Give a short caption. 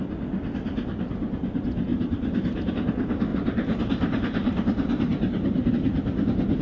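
Steam locomotive 6201 Princess Elizabeth, an LMS Princess Royal class four-cylinder Pacific, working a passenger train. Its exhaust and the running noise of the train grow steadily louder as it approaches.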